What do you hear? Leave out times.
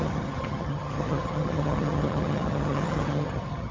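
Diesel engine of a JCB 3DX Super backhoe loader working under load as it drives and pushes soil with its front loader bucket.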